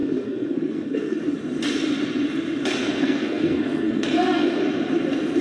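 Ice hockey play in an indoor rink: three sharp knocks of sticks and puck against the ice and boards, roughly a second apart, over a steady murmur of spectators' voices.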